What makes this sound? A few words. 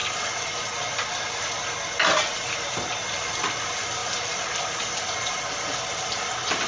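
kitchen tap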